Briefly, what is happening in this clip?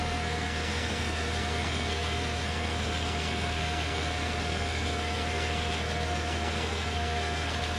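Brassus H14 feed mixer wagon running while it unloads feed through its side discharge conveyor: a steady, loud machine drone with a constant high whine over a deep hum, unchanging throughout.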